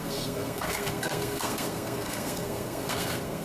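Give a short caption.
A handful of light clicks and knocks from a rifle being handled on a bench rest, scattered irregularly over a steady background hum.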